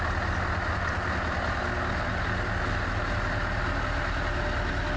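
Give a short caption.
Truck engine idling steadily.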